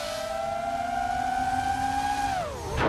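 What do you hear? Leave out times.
DJI FPV drone's motors and propellers whining, heard through the drone's own microphone.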